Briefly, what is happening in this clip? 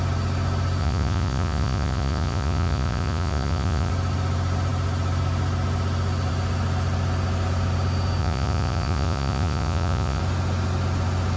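A river boat's engine running steadily underway: an even, unbroken low drone with a strong hum and steady higher tones over it.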